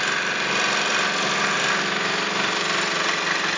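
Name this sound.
scroll saw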